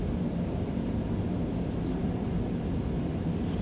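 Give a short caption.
Steady flight-deck noise of a Boeing 737 MAX in descent on approach: an even rush of air with a low hum beneath.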